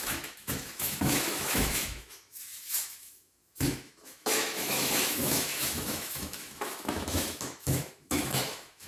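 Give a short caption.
A large cardboard box being handled and shifted on a tile floor: scraping and rustling cardboard with scattered knocks, in several stretches with short pauses between them.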